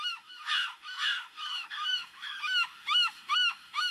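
A flock of geese honking, many calls overlapping at roughly three a second.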